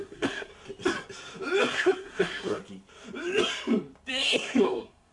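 A man's coughing fit: repeated harsh, voiced coughs from drawing in smoke from a cigar laced with weed.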